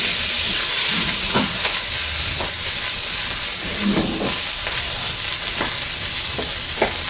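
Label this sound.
stir-frying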